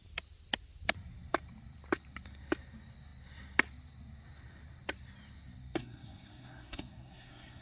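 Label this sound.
knife chopping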